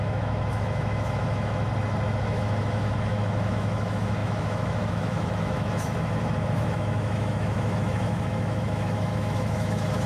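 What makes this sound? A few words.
diesel locomotive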